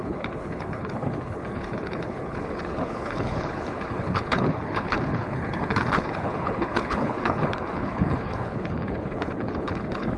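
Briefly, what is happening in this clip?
Superpedestrian electric scooter riding along a road: wind buffeting the microphone over the rumble of its small wheels on the tarmac.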